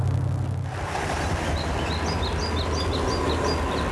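Steady low rumble of a car driving. After about a second a faint steady whine joins it, and from about one and a half seconds in there is a run of short high chirps.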